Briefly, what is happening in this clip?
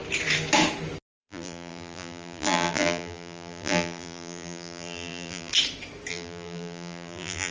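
Eggs rapped against the rim of a steel mixer-grinder jar to crack them open: sharp clicks, often in pairs, repeated egg after egg.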